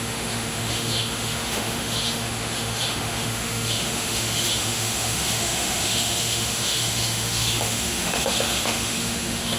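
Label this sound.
bird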